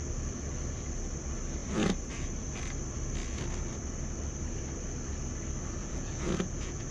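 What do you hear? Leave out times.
Steady high-pitched insect drone over a low outdoor rumble. A few sharp clicks come from the red plastic Johnson 2200 bilge pump as its housing is pressed and twisted into place by hand.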